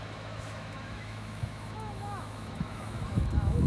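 Outdoor field ambience: a steady low hum with faint, distant voices. Near the end, gusts of wind buffet the microphone.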